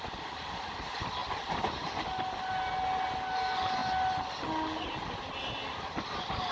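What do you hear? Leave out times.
Train running along the track, heard from on board: a steady rumble with clicks over the rail joints.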